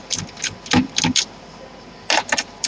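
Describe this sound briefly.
Small screwdriver clicking and tapping on the screws that hold a laptop's optical drive as they are undone: irregular light clicks in small clusters.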